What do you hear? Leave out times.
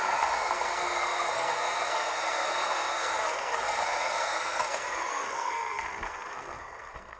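McCulloch Electramac 35 ES electric chainsaw (230 V, 1.4 kW motor) running and cutting through logs, its motor whine sagging in pitch as the chain bites into the wood.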